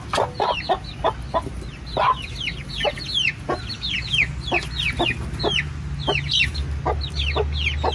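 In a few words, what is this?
chick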